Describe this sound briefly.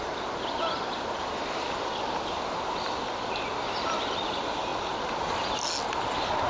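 Steady wash of a shallow river flowing.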